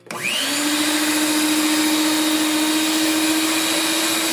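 Mondial Prática 400 W stand mixer switching on a moment in: its motor whine rises quickly, then runs steadily as the beaters mix thick cake-donut batter.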